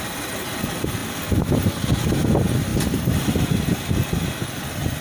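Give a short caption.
Motorcycle engine running while riding along a concrete road.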